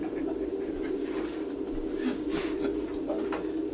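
A steady low hum with scattered faint clicks and rustles.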